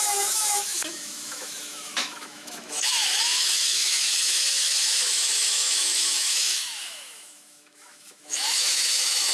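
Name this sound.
planer, drill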